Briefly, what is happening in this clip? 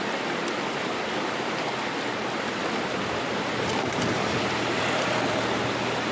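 Shallow stream running over rocks and small riffles, a steady rush of water, with a few light knocks here and there.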